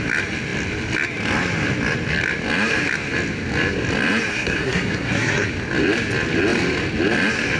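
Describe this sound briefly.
A row of motocross dirt bikes idling and revving together on the starting line, with many engine notes rising and falling as riders blip their throttles before the gate drops.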